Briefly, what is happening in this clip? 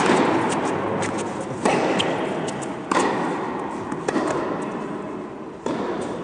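Tennis balls being struck and bouncing in a large indoor tennis hall.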